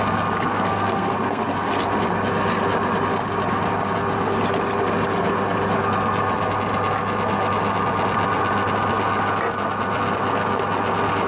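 Motorised meat grinder running steadily with an even hum as it grinds calabash, the auger pushing the gourd flesh out through the cutting plate.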